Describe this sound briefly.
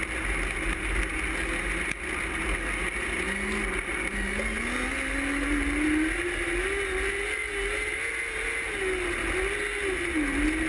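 Onboard sound of a 600cc micro sprint car's engine racing on a dirt oval. Its pitch repeatedly climbs on full throttle and drops as the driver lifts for the turns.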